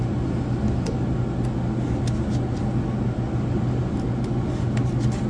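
Knife blade shaving the wooden handle end and wedge flush with the top of a hung axe head, giving a few faint, short scraping ticks. A steady low hum underlies it.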